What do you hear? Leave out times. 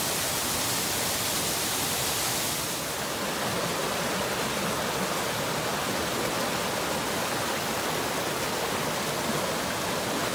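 Mountain stream rushing and cascading over boulders: a steady loud hiss of water. Its level shifts a few times.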